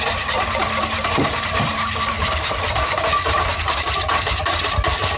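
Wire whisk beating egg yolk in a stainless steel mixing bowl: quick, ticking scrapes of the wires against the metal, growing denser about halfway through, as oil is added a few drops at a time to form a mayonnaise emulsion.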